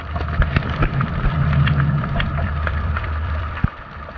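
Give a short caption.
Underwater sound picked up by a submerged action camera.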